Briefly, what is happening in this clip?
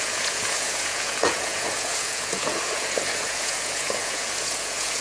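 Chicken pieces deep-frying in a pot of very hot oil, a steady sizzle that eases slightly over time. A few sharp clicks of the metal slotted spoon against the pot break through it.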